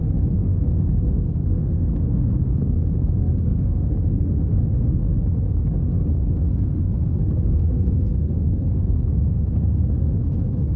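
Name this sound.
jet engine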